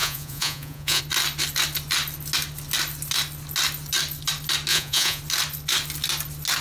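Black pepper being dispensed from its container, giving an even run of sharp clicks, about four a second, over a steady low hum.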